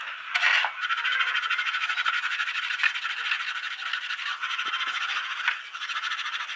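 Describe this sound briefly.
Sandpaper rubbed back and forth by hand over a plastic PC speaker housing: a faint, fast, rasping scrape.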